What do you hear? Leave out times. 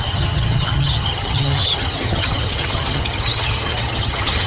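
Insects calling in a steady high chorus, with many short chirps over it. Several deep rumbling bursts stand out.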